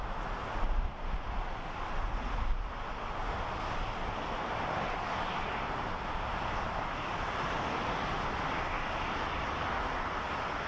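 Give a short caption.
Airliner engines making a steady rushing noise.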